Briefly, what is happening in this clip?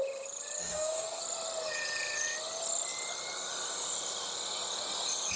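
Electric drill turning a diamond-tipped hole saw into the base of a fired clay pot.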